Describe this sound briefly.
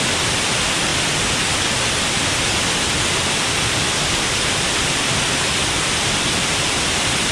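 Steady, even rush of falling water from a waterfall, unchanging throughout.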